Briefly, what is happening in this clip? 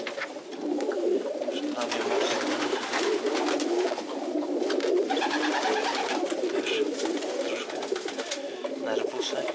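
Many racing pigeons cooing continuously in a loft, a dense, overlapping murmur, with scattered clicks and rustles as a bird is handled.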